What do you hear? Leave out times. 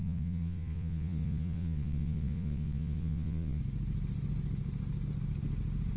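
Motorcycle engine running under way.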